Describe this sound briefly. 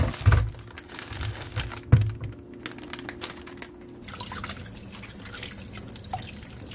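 Kitchen tap water running in several spurts onto vegetables in a stainless-steel colander over a steel sink, with low knocks of the produce and colander being handled between the spurts.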